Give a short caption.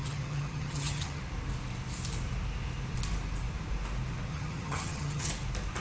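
Trading cards and rigid plastic card holders being handled and set down: scattered soft clicks and slides.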